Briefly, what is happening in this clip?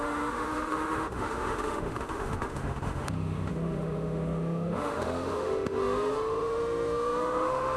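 Yamaha XSR700's 689 cc parallel-twin engine and exhaust under way.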